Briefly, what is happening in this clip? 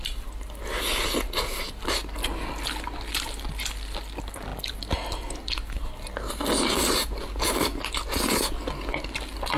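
Close-miked eating sounds from a mouthful of stir-fried glass noodles: steady wet chewing and small mouth clicks.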